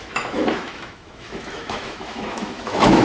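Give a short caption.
A padded fabric carry bag being lifted out of a cardboard shipping box and handled: scraping and rustling against the cardboard, with a few dull knocks.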